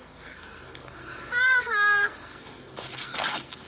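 A short, high-pitched two-part call about one and a half seconds in, then a brief burst of rustling in the leaves and brush near the end as a boy jumps up at a low tree branch.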